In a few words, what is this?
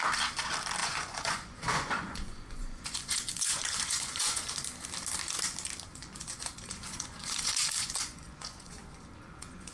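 card pack wrapper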